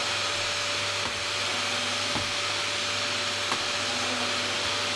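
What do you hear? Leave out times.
Maytag Satellite vacuum cleaner running steadily while vacuuming: a constant whine with a steady hum, its tone shifting slightly as the tool is worked, and a few light knocks.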